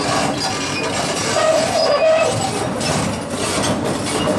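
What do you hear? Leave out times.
Komatsu PC200 crawler excavator's steel tracks running over a steel ramp and truck deck with irregular squeaks and metallic scraping as the machine climbs aboard, over the steady hum of its diesel engine.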